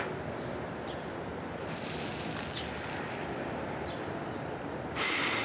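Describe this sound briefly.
A dog breathing in short, breathy rushes over a steady hiss of outdoor ambience.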